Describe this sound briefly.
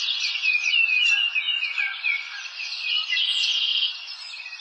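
Dense chorus of small birds chirping, with many quick, high-pitched, overlapping chirps that go on without a break.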